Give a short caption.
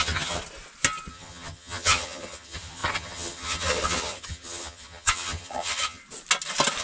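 Shovels scraping and digging into dry, stony dirt in irregular strokes, with small stones clattering. At times a straw broom brushes across a carpet.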